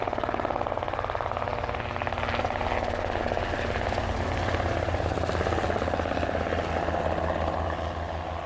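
Helicopter rotor beating fast and steadily, with a low engine hum underneath. It fades in at the start and begins to fade away near the end.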